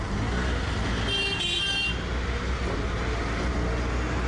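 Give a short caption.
Auto-rickshaw engine running in road traffic.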